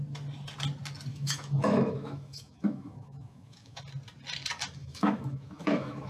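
Thin magazine-paper cutout being handled and pressed onto a paper print: a series of short rustles and crinkles, the loudest about two seconds in.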